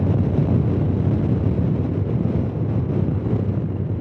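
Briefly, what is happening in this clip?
Steady wind rush on the microphone and road noise from a Honda Gold Wing touring motorcycle cruising at highway speed, with a low, even engine drone underneath.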